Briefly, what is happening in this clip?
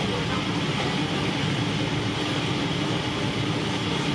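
Steady airliner cabin noise at the gate.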